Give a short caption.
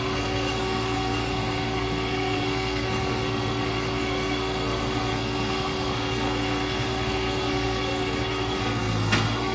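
New Holland skid steer loader's diesel engine running steadily at a fixed speed, with a steady whine.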